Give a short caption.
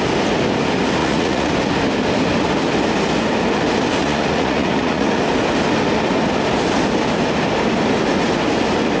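A freight train passing at speed: a loud, steady rumble of steel wheels on the rails with the clatter of wagons rolling past.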